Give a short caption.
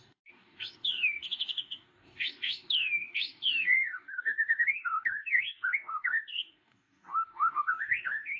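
White-rumped shama singing in a cage.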